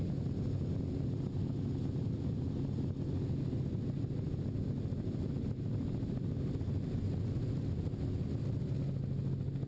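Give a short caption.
Helicopter engine and rotor noise heard inside the cabin in flight, a loud, steady drone with a constant low hum.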